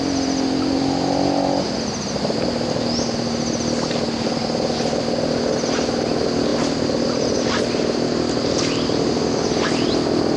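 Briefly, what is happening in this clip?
Insects buzzing in a steady high chorus, over a low engine hum that shifts pitch a few times, with scattered short falling chirps.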